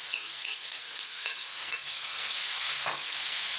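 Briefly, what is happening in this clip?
Chopped leafy greens and onion sizzling loudly in a frying pan over a gas flame.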